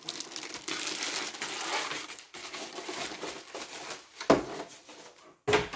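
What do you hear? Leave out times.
Clear plastic wrapping bag crinkling and rustling as it is handled and pulled off a computer monitor, along with the monitor and foam packing blocks being lifted out of a cardboard box. Several sharp knocks break in.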